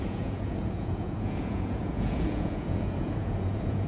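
Steady low mechanical hum and rumble, like background machinery running, with a couple of faint brief swishes.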